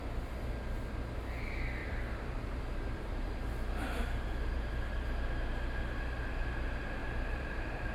New Taipei City, Taiwan - In the subway